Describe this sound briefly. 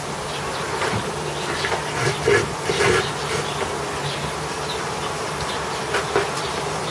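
Knife cutting and scraping into wood during chip carving: scattered short scratchy crackles.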